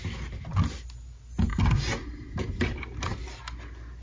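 Handling noise from a LEGO Creator Ford Mustang model being turned around on a tabletop: a few soft bumps and rubbing of the plastic body and tyres against the surface, the loudest about two seconds in.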